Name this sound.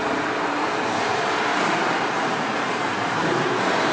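ambient noise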